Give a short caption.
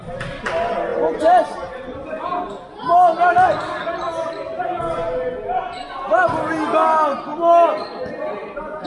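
Basketball bouncing on a sports-hall floor during play, with players' and spectators' shouts echoing in the hall.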